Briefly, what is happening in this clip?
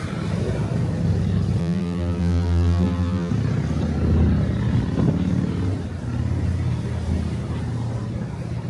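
Motor traffic passing close by.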